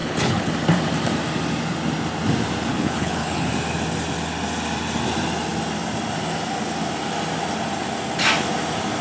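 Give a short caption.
Hitachi ZX110 hydraulic excavator's diesel engine running steadily under working load as the machine swings and digs in rock and soil.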